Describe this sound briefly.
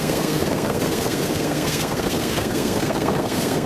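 Longboat's outboard motor running steadily under way, with the rush of river water and wind on the microphone.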